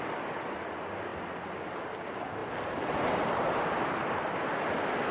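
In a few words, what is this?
ocean waves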